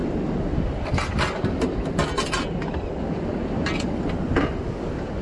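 Sharp clinks and knocks of hard objects being handled: a quick cluster about half a second in, then two more a little later, over a steady background noise.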